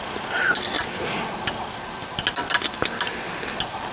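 A few scattered light clicks and taps from handling around the engine: a pair about a second in, then a quicker cluster near the end.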